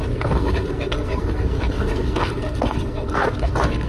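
Small dogs panting hard in quick, uneven breaths while pulling on their leashes, over a low steady rumble.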